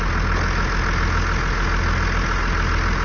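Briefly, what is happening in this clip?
John Deere 3650 tractor's diesel engine idling steadily, with a few light ticks along the way.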